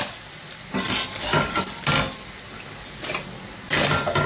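Perforated metal skimmer clinking against a stainless steel frying pan as fried briouats are lifted out of the oil: about six short, ringing clinks, the loudest near the end.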